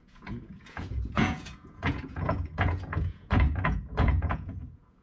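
A floor jack being pumped under a VW Beetle's front axle beam: a run of irregular metallic clunks and creaks from the jack's handle and lifting arm, starting about half a second in and stopping about a second before the end.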